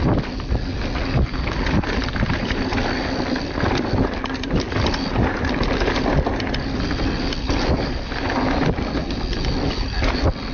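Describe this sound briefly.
Mountain bike descending a dirt singletrack: tyres rolling over the dirt and the bike rattling and knocking over bumps, with wind noise on the microphone.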